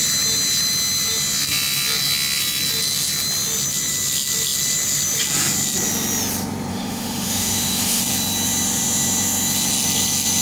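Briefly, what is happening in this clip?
Veterinary dental polishing handpiece running with a steady high-pitched whine as a prophy cup polishes a dog's teeth.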